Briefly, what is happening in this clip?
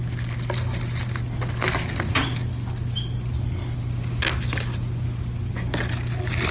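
Fingers sifting through dry dead leaves and bark in a plastic deli cup: faint, scattered crinkling and rustling.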